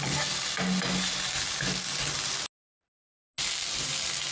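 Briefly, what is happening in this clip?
Sliced onion and vegetables sizzling in oil in a frying pan while a wooden spoon stirs them, knocking and scraping on the pan.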